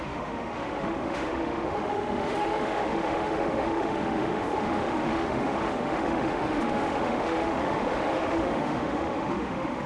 Av. Louis Aragon, Villejuif, France - Tube
Waiting in the tube
France métropolitaine, France